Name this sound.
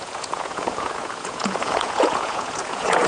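paddle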